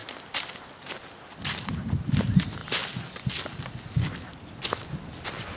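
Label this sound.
footsteps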